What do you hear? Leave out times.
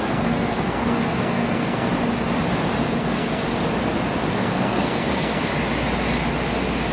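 Shinkansen bullet train running past a station platform: a steady, loud rushing of wheels and air, with a faint low hum that comes and goes.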